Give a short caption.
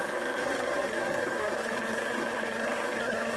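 Home-movie film projector running: a steady mechanical whirring with a constant hum.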